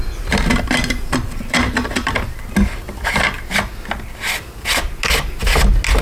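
Irregular clicks, taps and rubbing of hard plastic pool-pump fittings being handled and pressed onto the pump's connections.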